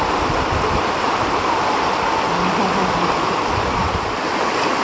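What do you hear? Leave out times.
Steady rush of a fast, shallow river running over a rocky bed.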